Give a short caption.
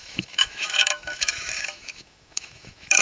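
Ice axe and mountaineering boots scraping and knocking on rock during a downclimb, with scattered clicks and rustles.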